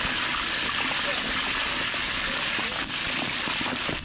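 Pork jowl pieces deep-frying in a large wok of hot oil: a steady sizzle of bubbling fat, with a brief knock near the end.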